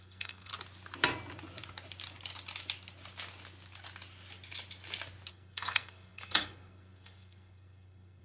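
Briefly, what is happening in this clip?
Clear plastic heat-seal bag crinkling and rustling in bursts as raw meat is spooned and ladled into it and the bag is handled. A few sharp knocks come over a steady low hum.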